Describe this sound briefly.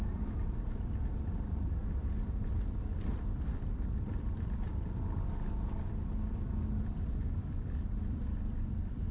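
A car being driven, heard from inside the cabin.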